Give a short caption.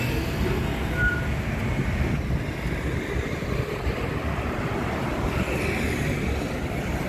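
City street traffic.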